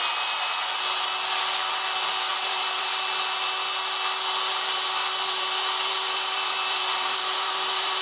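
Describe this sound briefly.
Electric right-angle drill spinning a foam-backed sanding disc against maple and mahogany turning on a wood lathe, a steady high whine with a sanding hiss as it comes up to speed.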